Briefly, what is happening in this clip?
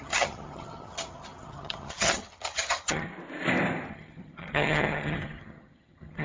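Repeated plastic clicks and knocks of a Nerf foam-dart blaster being handled and primed.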